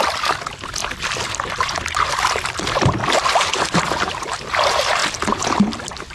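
Muddy, foamy water sloshing and splashing in a plastic basin as a hand swishes a toy airplane through it: a continuous run of small, irregular splashes and gurgles.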